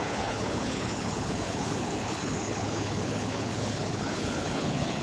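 Fokker 100 jet's two rear-mounted Rolls-Royce Tay turbofans running as the airliner touches down and rolls out on the runway: a steady jet roar with a faint high whine falling in pitch.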